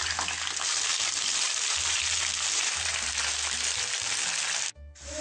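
Green peas sizzling and crackling in hot oil in a non-stick frying pan, a steady frying hiss that cuts off abruptly about four and a half seconds in.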